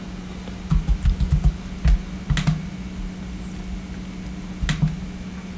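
Typing on a computer keyboard: a quick run of irregular keystrokes in the first half, then a couple more keystrokes near the end, over a faint steady low hum.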